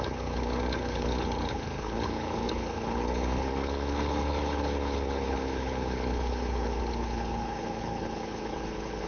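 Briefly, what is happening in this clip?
1972 Evinrude 40 HP Norseman outboard, a two-cylinder two-stroke, running with its cowl off.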